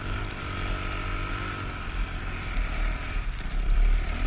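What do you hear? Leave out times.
Dirt bike engine running under load in deep snow, its revs rising and falling again and again as the throttle is worked.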